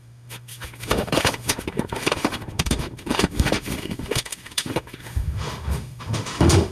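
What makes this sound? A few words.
drill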